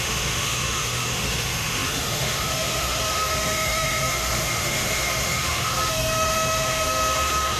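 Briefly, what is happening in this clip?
Hand-held hair dryer blowing steadily while drying a whippet's coat after a bath.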